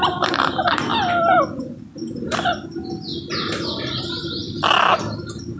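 Orange-fronted parakeets calling: squeaky chattering calls with pitch glides in the first second and a half, a thin high screech from about three to nearly five seconds in, then a single loud harsh squawk about five seconds in.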